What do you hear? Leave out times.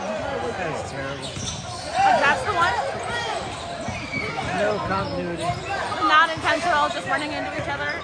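Basketball game in a large gym: a ball dribbling on hardwood, with players and spectators calling out over echoing crowd chatter.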